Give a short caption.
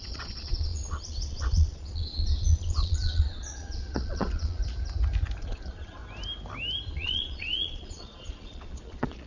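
A kitchen knife chopping walnuts on a wooden cutting board.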